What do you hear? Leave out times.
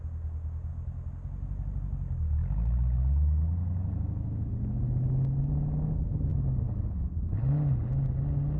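Muffler-deleted Dodge Challenger Scat Pack's 6.4-litre HEMI V8 exhaust heard from inside the car while driving.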